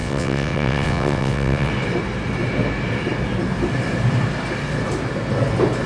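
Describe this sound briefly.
Running noise inside a carriage of an X10 electric commuter train at speed.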